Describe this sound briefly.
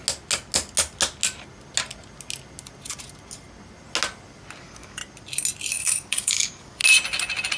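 Small metal parts of an Abu Garcia Ambassadeur 2500C baitcasting reel clicking and clinking as the reel is handled and taken apart.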